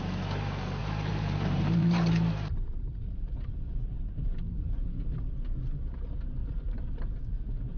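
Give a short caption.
Off-road 4x4's engine running at low revs while crawling over a rocky trail: a steady low rumble with scattered knocks and clicks.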